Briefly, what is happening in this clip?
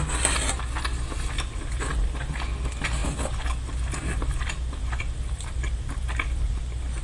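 A person eating noodles, close to the microphone.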